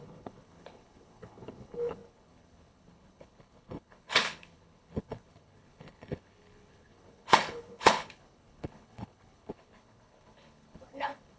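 Airsoft rifle firing three single shots, each a sharp crack: one about four seconds in, then two about half a second apart near seven and a half seconds in.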